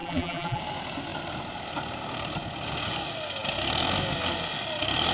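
Belarus tractor's diesel engine running steadily while its front loader digs into a dirt pile, with a faint whine that dips and rises in pitch in the middle.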